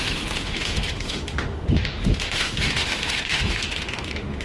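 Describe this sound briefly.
Crinkly plastic snack-bar wrapper being pulled open and crumpled in gloved hands, a crackling that keeps starting and stopping, with a few dull handling knocks.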